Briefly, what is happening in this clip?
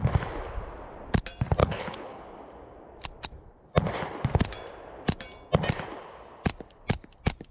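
Suppressed .22 LR pistol, a Ruger MKIV 22/45 Lite with a Dead Air Mask suppressor, firing subsonic rounds.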